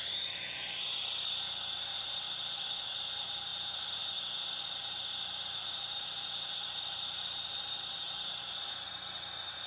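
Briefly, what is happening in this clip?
Brazing torch flame hissing steadily as a filter drier's copper joints are brazed.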